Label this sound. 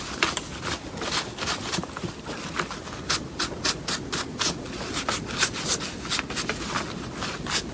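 brush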